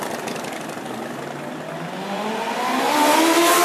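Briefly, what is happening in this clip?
Motorcycles riding past one after another close by, each engine note climbing as it nears and dropping as it goes past, several times over.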